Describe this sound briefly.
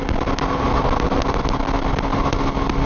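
Motorcycle running at a steady highway cruising speed, recorded from the bike itself, with road noise.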